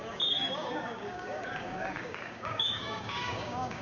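Overlapping voices of spectators and coaches in a gymnasium, calling out and chattering at once. Two short, shrill high tones cut through, about half a second in and again near three seconds.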